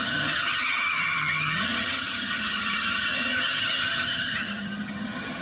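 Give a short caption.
Car engine driven hard, its revs rising and falling again and again as it is thrown through a cone slalom.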